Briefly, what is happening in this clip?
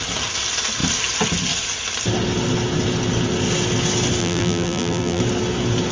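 Potato wedges, bay leaves, dry red chili and panch phoron frying in hot mustard oil in a nonstick pan, with a steady sizzle.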